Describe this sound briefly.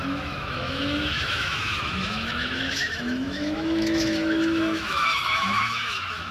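BMW E46 coupe doing donuts.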